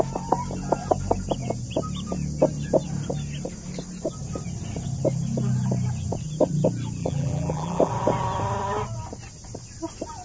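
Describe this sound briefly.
Chickens calling in a coop: a blue mother hen clucking in a steady run of short calls among her peeping chicks.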